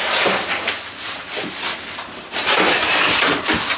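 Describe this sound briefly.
Cardboard shipping box being handled and opened: irregular scrapes, rustles and knocks of cardboard flaps.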